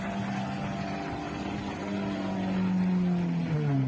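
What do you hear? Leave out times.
An SUV engine revving hard under load while towing a stuck SUV out of mud on a strap.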